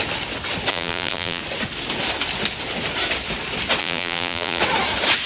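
Goats feeding among brush: rustling with scattered sharp clicks and snaps, the loudest snap about a second in.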